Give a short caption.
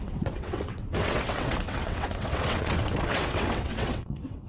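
Plastic bags of potting mix crinkling as they are handled and set down.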